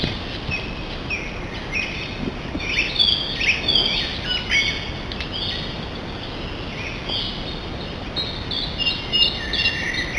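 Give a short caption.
Songbirds singing in woodland: many short chirps and warbled phrases overlapping, over a faint steady hiss.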